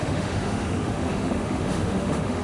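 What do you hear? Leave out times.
Narrow-gauge railway carriage running along the track: a steady rumble of wheels on rail with a continual light clatter.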